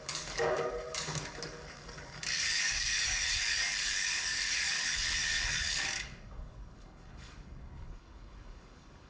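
DT Swiss 240 rear hub's ratchet freehub buzzing loudly and evenly as the rear wheel spins freely, from about two and a half seconds in until it cuts off suddenly about six seconds in. A few sharp clicks come before it.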